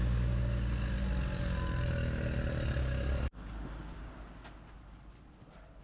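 A motor vehicle's engine running loudly and steadily. It cuts off suddenly about three seconds in, leaving a much quieter noise that fades away.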